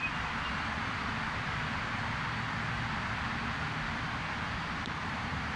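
A sharp crack of a bat hitting a baseball just after the start, with a brief ringing ping, over a steady outdoor hiss. A fainter click comes about five seconds in.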